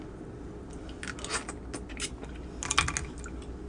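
Close-miked mouth sounds of eating seafood boil: chewing and crunching, with a few sharp crackles about a second apart, over a steady low hum.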